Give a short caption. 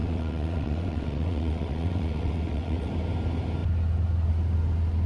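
Cessna 172's piston engine and propeller running at steady cruise power, a loud, even drone heard from inside the cabin.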